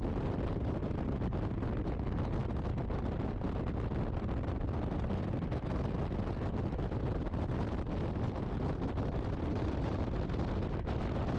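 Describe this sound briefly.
Steady wind rush on the microphone of a Honda Gold Wing touring motorcycle cruising at motorway speed, with the bike's engine and tyre noise running underneath.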